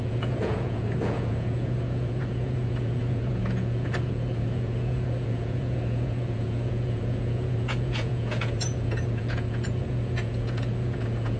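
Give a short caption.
Light metallic clicks and taps of a steel combination wrench on the nuts as the headlight bracket is tightened onto the locomotive's smokebox front. They come in scattered clusters over a steady low hum.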